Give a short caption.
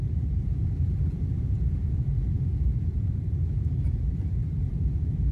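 Steady loud rumble inside an airliner's cabin as it rolls along the runway for takeoff: the jet engines and the wheels on the runway, with the whole cabin shaking.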